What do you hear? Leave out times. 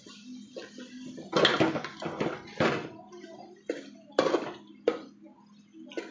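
Metal spoon stirring a thick, wet masala in an aluminium pot, scraping and knocking against the pot's sides in an irregular run of clanks.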